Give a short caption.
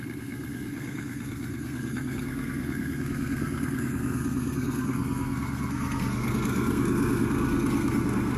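2000 Ford Mustang GT's 4.6-litre V8 idling just after a cold start.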